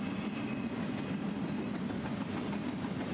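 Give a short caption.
Double-stack intermodal train's loaded well cars rolling past at close range: a steady, loud rolling noise of steel wheels on rail, with faint high tones coming and going.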